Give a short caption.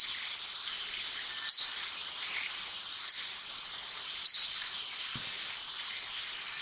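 A steady, high insect drone.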